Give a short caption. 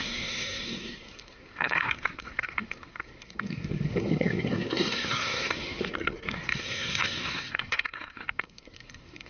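Scuba diver breathing through a regulator underwater: high, hissing inhalations alternate with low, rumbling, crackling bubble exhalations, about three breaths.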